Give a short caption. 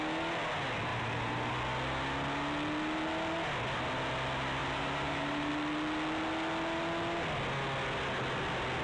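Motorcycle engine heard from the riding bike, accelerating.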